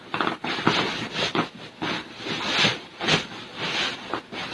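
Cloth pillowcase rustling in repeated short swishes as it is tugged and worked down over a tight-fitting pillow.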